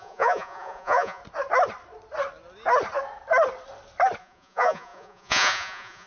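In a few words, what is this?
dog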